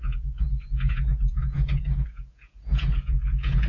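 Typing on a computer keyboard: quick key clicks in two runs with a short pause about two and a half seconds in, over a low steady hum.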